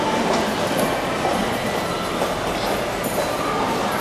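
Steady, echoing ambience of a busy underground pedestrian passage: a constant rumbling hum with footsteps ticking faintly through it.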